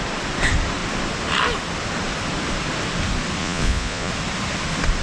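Distant waterfall: a steady rushing hiss of falling water heard through the forest, with a few low thumps.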